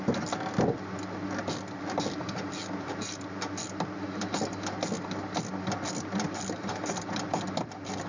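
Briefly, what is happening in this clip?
A wrench clicking and clinking on the bolts of a pop-up camper's lift-cable pulley bracket as it is unbolted.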